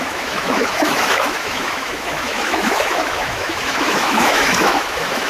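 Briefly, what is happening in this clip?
Gentle sea surf.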